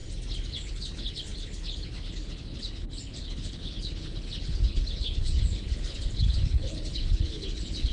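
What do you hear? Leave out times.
Many small birds chirping in a tree, a continuous chatter of short, high overlapping calls.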